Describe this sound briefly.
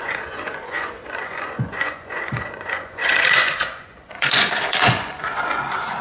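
A marble rolling through a clear plastic marble-run track and circling a plastic funnel bowl, a steady rolling rattle with many small clicks.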